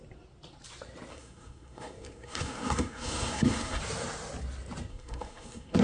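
Cardboard shipping box being opened: rustling and scraping of the cardboard lid and flaps with a few sharp taps, then a single loud thump near the end.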